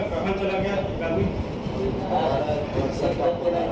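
A man speaking indistinctly over a loud, steady background noise.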